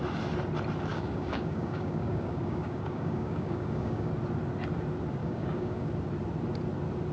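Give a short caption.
Steady low mechanical hum with a faint held tone, from an unseen machine or traffic, under a few light clicks and rustles of food and a napkin being handled.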